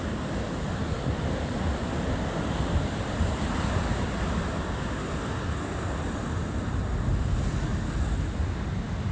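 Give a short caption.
Rough sea surf breaking against rocks and concrete armour blocks, with wind buffeting the microphone.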